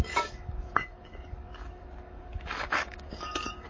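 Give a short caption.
Cut pieces of thick steel plate knocking and clinking against each other as they are handled, several separate clinks, some with a short metallic ring.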